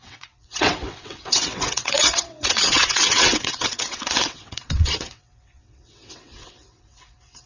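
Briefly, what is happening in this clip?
Cellophane wrap, cardboard and foil card packs of a Panini Prizm blaster box being torn and crinkled open by hand.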